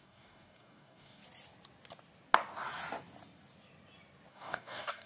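Kitchen knife peeling and cutting a raw green banana on a plastic cutting board: faint scraping of the blade along the skin, a sharp knock of the knife on the board a little under two and a half seconds in (the loudest sound), then a few short scraping cuts near the end.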